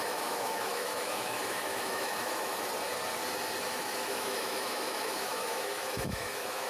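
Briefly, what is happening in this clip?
Hair dryer running steadily on its low, cool setting, blowing poured paint across a canvas in a Dutch pour.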